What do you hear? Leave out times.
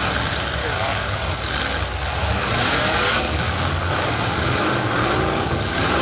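Several demolition-derby pickup trucks' engines revving hard, their pitches rising and falling over one another, with a handful of crunching impacts as the trucks ram each other.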